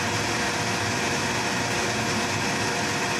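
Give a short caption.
Kaeser SM11 10 hp rotary screw air compressor running, a steady even hum with several constant tones over a broad hiss.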